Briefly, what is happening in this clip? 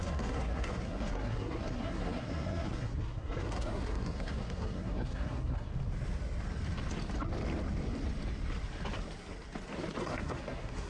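Mountain bike descending a dirt forest singletrack: continuous tyre rumble over dirt and leaves, with frequent knocks and rattles from the bike over bumps and wind buffeting the microphone.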